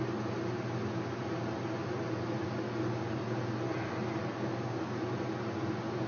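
Stick (SMAW) welding arc running on 3/8-inch beveled steel plate in the overhead position: a steady hiss with a steady hum underneath as the electrode is pushed into the bevel.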